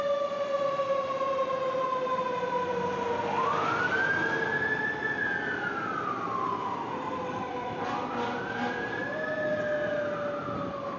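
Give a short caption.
Fire engine siren.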